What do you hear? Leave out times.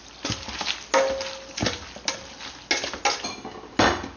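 Spoon clanking and scraping against a stainless steel stockpot, with wet squelching as spaghetti is tossed through a chunky meat sauce; the pot rings briefly after the harder knocks.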